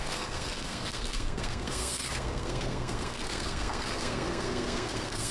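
Plastic-gloved hands handling sheets of dried laver on a wooden cutting board: rustling and crinkling with light taps, two brief louder rustles about two seconds in and near the end, over a low background rumble.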